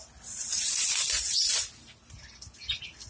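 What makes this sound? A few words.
foliage rustling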